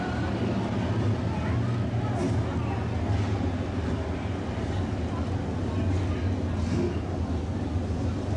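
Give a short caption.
A field of hobby stock race cars rolls around the dirt track at slow pace speed before a restart, engines giving a steady low rumble.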